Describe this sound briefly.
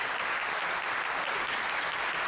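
Concert audience applauding steadily, many hands clapping at once without a break.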